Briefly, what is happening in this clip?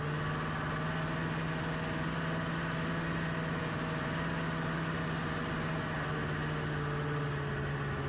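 1974 Arctic Cat Cheetah 340 snowmobile's Kawasaki 340 cc two-stroke engine running under way at a steady pitch.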